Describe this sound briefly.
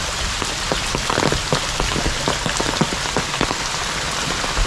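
Steady rain falling on wet ground and pooled water, with many separate drops tapping close by.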